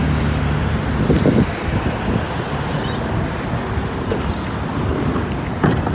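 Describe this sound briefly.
Diesel engine of an old Isuzu rear-loader garbage truck running as the truck pulls away down the street.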